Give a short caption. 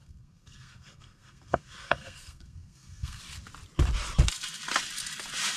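Knife chopping sausages on a wooden cutting board.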